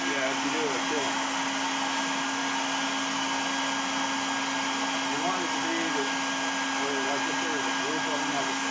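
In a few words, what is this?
vacuum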